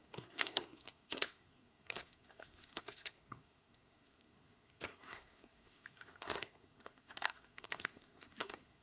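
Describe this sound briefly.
Gloved hands handling an iPod and its packaging: scattered crinkles of plastic film and small taps and clicks on the box insert.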